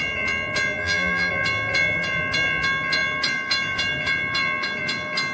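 Railroad grade-crossing warning bell ringing with rapid, even strikes while the crossing gates rise after the train has cleared.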